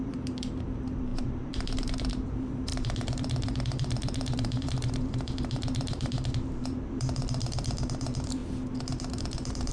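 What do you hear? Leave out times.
A 2u Enter key on a mechanical keyboard with brown-stem switches, pressed rapidly over and over in quick runs of clacks with short pauses. Its stabilizer has been freshly re-lubed to tune out rattle.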